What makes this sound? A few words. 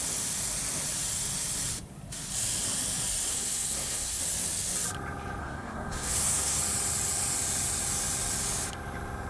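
airbrush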